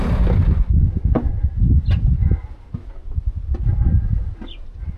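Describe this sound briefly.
Footsteps climbing concrete steps, heard as irregular low thuds and scuffs, with a few short high chirps.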